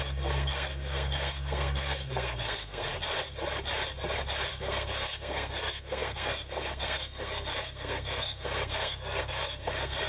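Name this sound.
hand saw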